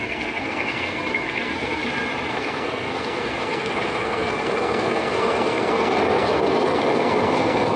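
Recorded Class 47 diesel engine sound running steadily, played by a model locomotive's DCC sound decoder through an EM2 speaker. The rumble of the model's wheels and coaches on the track grows louder about five seconds in as the train passes close.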